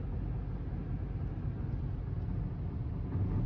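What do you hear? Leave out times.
Steady low road and engine rumble heard inside a moving car's cabin while driving at highway speed.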